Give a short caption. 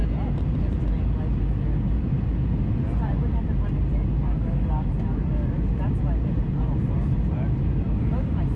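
Steady low rumble of an Airbus A319's cabin in descent: engine and airflow noise heard from inside the cabin, with faint passenger chatter over it.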